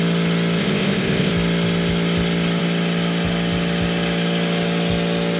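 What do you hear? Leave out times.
Small 12-volt DC motor of a cotton candy machine running on battery power, spinning its vertical shaft with a loud, steady hum at one unchanging pitch during a rotation test.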